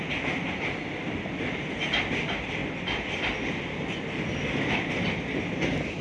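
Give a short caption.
Train wheels running on the rails of a steel girder railway bridge: a steady rumble and rattle with occasional clicks.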